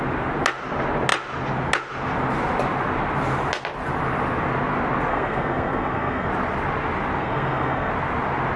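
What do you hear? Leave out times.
Claw hammer striking a densely compacted aluminum foil ball on a cutting board.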